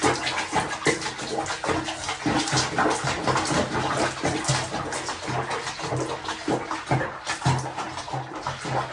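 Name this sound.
water splashing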